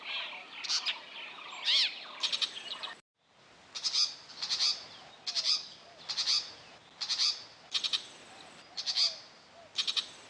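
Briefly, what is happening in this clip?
Burmese shrike lure recording.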